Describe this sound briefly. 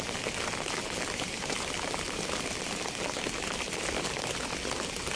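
Steady rain falling, a dense, even patter of drops.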